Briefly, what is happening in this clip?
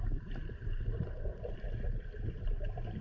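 Muffled underwater ambience picked up by the camera in its housing: a steady low rumble of moving water with scattered faint clicks.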